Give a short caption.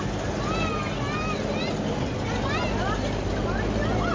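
Engines of WWII military vehicles, a US Army six-wheel truck and a jeep, running at walking pace as they pass close by.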